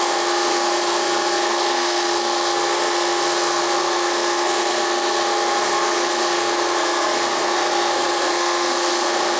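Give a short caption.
Air spray gun hissing steadily as it sprays primer onto the model jet's fuselage, over a steady machine hum holding several fixed tones.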